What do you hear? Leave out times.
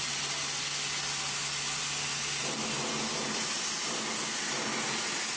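A 100 A CNC plasma cutting torch cutting steel plate: a loud, steady hiss of the plasma arc and its air jet.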